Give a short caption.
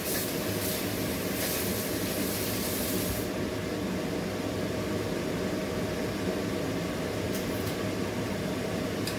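Steady low mechanical hum of a kitchen fan running.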